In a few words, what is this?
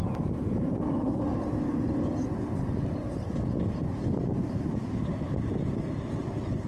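background noise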